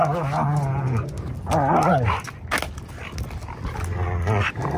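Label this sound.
dog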